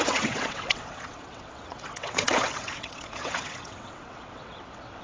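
Hooked smallmouth bass thrashing and splashing in shallow water as it is landed by hand: a burst of splashing at the start and another about two and a half seconds in.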